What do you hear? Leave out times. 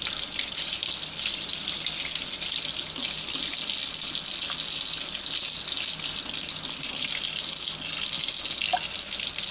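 Kitchen tap running steadily into a sink, the stream splashing over gloved hands and small brass parts held under it.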